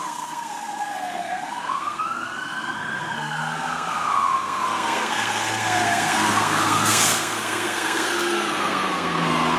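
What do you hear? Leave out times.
Fire truck sirens wailing.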